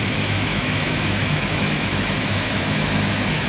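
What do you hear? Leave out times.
A QantasLink Dash 8-300's twin turboprop engines and propellers running steadily as the aircraft taxis, a continuous propeller drone.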